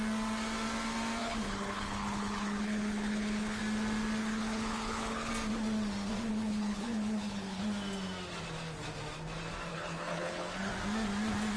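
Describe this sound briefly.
Chevrolet BTCC touring car's 2.0-litre turbocharged four-cylinder engine racing at high revs, heard from inside the cockpit, with quick gear changes.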